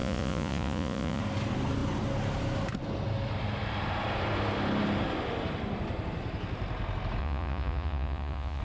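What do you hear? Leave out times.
Diesel farm tractor engine running steadily, its pitch and note changing a few times.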